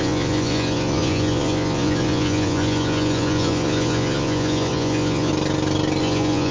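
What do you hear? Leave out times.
Small fishing boat's engine running steadily at an even speed, a constant hum that does not change.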